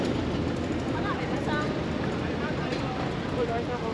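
Busy street ambience: a steady hum of traffic with passers-by's voices in the background.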